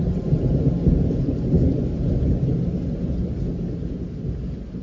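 Rolling thunder with rain: a deep, continuous rumble over a soft hiss, loudest in the first two seconds, then slowly fading out.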